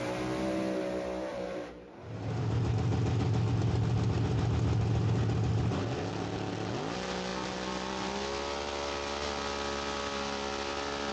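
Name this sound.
race car engine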